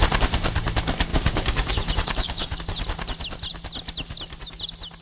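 A dense, rapid crackle of sharp clicks over a low held tone. From about one and a half seconds in, a flurry of short, high, falling chirps like small birds joins it. The low tone stops just before the end.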